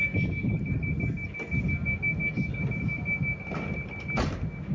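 Train door-closing warning: a steady high-pitched beep sounds until a loud thud about four seconds in as the sliding doors shut, after which the beep goes on more faintly. A low rumble from the standing train runs underneath.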